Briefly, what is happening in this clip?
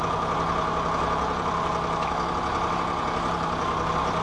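County tractor's diesel engine running steadily under load while pulling a plough, heard from inside the cab.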